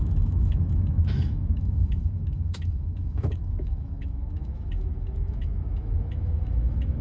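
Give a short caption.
Steady low rumble of a car's engine and tyres heard from inside the cabin while driving, with a few light clicks.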